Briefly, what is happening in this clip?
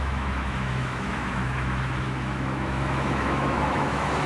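Two Maserati cars pass one after the other.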